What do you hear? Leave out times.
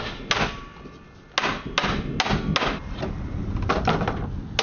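Hammer blows on a wooden Langstroth hive body, knocking its box-jointed sides together.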